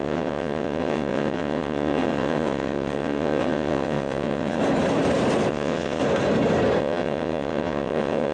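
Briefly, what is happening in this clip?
Empty ballast hopper cars of a freight train rolling past close by: a steady, loud rumble and clatter of steel wheels on rail, with a faint high whine above it.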